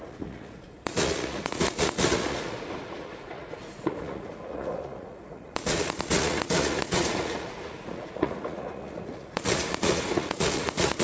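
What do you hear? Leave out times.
Fireworks going off overhead.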